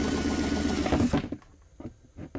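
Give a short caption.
Cordless drill with a 1-inch spade bit cutting a hole through the plastic wall of a cat litter bucket.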